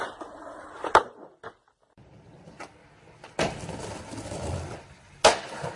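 Skateboard wheels rolling with sharp cracks of the board hitting and landing, three of them: about a second in, about three and a half seconds in and near the end. The sound breaks off briefly about one and a half seconds in.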